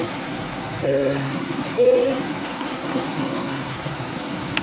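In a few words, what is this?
animal call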